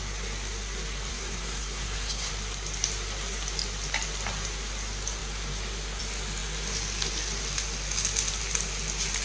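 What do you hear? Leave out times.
Slices of alu vadi (colocasia leaf rolls) shallow-frying in a little oil in a non-stick frying pan: a steady sizzle with scattered small pops and clicks.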